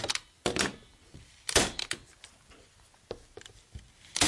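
Handheld staple gun firing staples through fabric strips into the back of a canvas frame: four sharp snaps, three within the first two seconds and one near the end, with faint handling ticks between them.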